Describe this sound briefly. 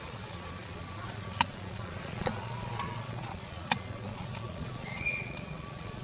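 Outdoor forest-floor ambience.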